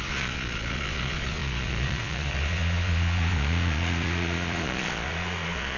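A car engine running with a low, steady drone that swells louder and climbs a little in pitch about one and a half seconds in, then eases back toward the end.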